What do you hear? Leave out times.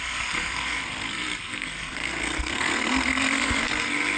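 Motocross bike engine revving hard and dropping back over and over as the rider shifts, accelerates and brakes around a dirt track, with wind buffeting the helmet-mounted microphone.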